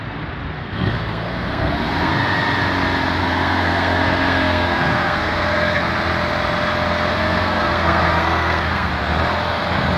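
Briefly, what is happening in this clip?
Sports car's engine held at raised revs as the car creeps up a metal loading ramp into a car-carrier truck.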